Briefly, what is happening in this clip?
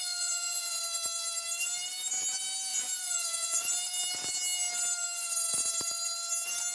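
Die grinder with a burr grinding a lip off the flange of a steel oil pan: a steady high whine that wavers a little in pitch under load.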